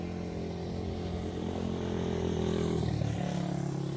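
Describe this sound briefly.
Small race car's single-cylinder Briggs & Stratton Animal engine running practice laps, its pitch rising and falling over and over as it speeds up and slows.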